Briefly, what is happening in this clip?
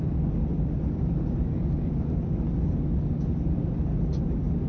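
Airbus A320 cabin noise during descent: a loud, steady drone of engines and airflow with a constant low hum and a few faint clicks.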